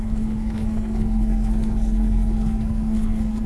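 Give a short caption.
A steady low hum holding one constant tone, with a low rumble beneath it and a few faint ticks scattered through.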